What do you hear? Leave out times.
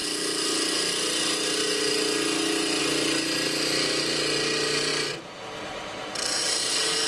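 Wood lathe spinning an Ambrosia maple ring blank while a hand tool cuts inside its bore, a steady scraping hiss of wood being removed.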